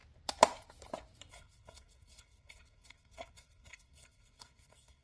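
Scattered small clicks and ticks of a screwdriver turning a screw into a dryer timer's motor mount, with a sharper click about half a second in.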